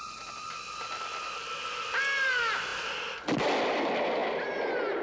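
A rising wash of noise with two high, arching cries that fall in pitch, and a single sharp bang about three and a half seconds in, after which the noise is louder.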